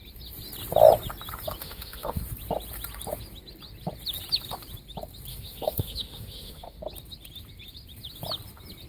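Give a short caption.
Mother hen clucking in short, scattered calls, calling her day-old chicks to food.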